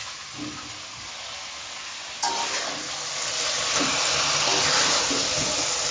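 A metal spatula in an aluminium wok of eggplant and fried eggs in chili paste: a few light clicks as the eggs are slid in. Then, after a knock nearly two and a half seconds in, steady stirring and scraping over the food's sizzle, which grows louder.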